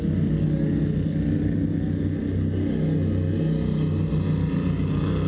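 Racing powerboat engines running flat out as the boats speed past, heard as a loud, steady low drone.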